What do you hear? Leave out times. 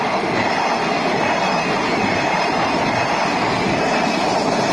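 A level-crossing warning bell rings with a steady repeating tone.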